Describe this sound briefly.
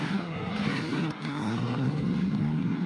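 Compact demolition-derby cars' engines revving hard on a dirt track, their pitch rising and falling.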